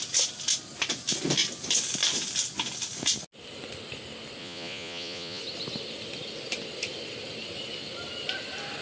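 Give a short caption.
Food sizzling in hot oil in a pan.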